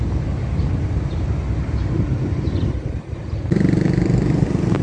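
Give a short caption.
Steady low drone of a bus engine heard from inside the moving bus.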